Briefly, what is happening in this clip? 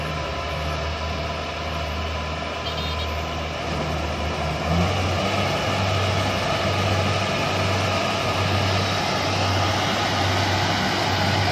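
Tracked rice combine harvester running while it cuts and threshes rice: a steady engine and machinery drone.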